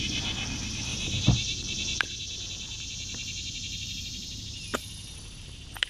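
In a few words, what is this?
insects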